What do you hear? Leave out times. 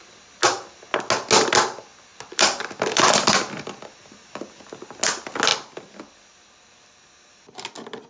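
Thin plastic water bottle being cut with scissors and crushed in the hands: irregular crinkling, crackling and snipping.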